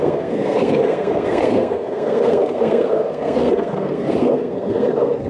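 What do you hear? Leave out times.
Longboard wheels rolling over a concrete sidewalk: a steady rolling noise broken by frequent short knocks.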